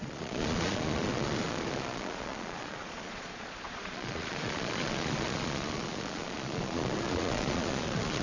Jobourg, France - Plage Cobourg
Waves with soft stones, Zoom H6